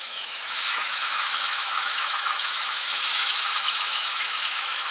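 Masala-coated leg of mutton sizzling steadily in hot oil in a frying pan, the sizzle thickening over the first second after it is laid in.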